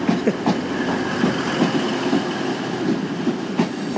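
Class 185 diesel multiple unit pulling out and passing close by, its wheels clicking irregularly over rail joints with a steady running rumble and a few brief squeaks.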